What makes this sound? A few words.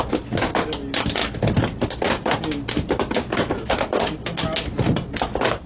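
pipette tip box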